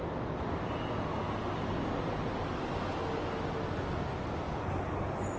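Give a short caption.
Steady city road traffic.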